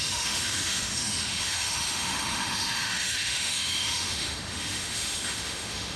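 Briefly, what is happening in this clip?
BNSF intermodal freight train of double-stack container well cars rolling past: a steady low rumble of wheels on rail, with thin, high wheel squeal coming and going over it.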